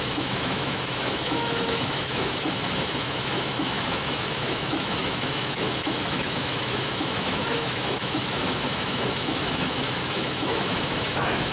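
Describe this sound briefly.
Steady hiss of rain-like noise, dotted with small scattered ticks.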